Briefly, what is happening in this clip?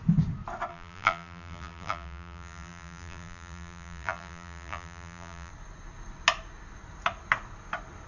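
Wooden spoon knocking and scraping against a nonstick frying pan while stirring raw chicken pieces in oil: irregular clacks.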